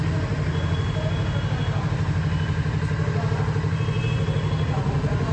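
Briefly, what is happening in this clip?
Kawasaki Ninja 650's parallel-twin engine idling steadily, a low, even beat with no revving.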